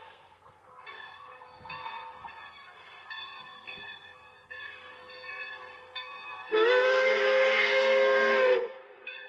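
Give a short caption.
Train whistle sounding a chorded note in the long, long, short, long pattern of the grade-crossing signal, the loudest thing here. Afterwards the train's running noise beats in a steady rhythm.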